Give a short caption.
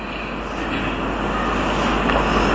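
A steady rushing noise with a low hum beneath it, growing gradually louder throughout.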